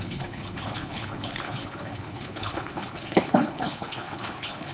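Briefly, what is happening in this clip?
Broth bubbling steadily in an aluminium pot on a gas stove, a fine continuous crackle of boiling liquid.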